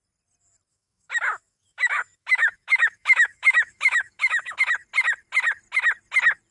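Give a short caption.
Grey francolin calling: a few single notes.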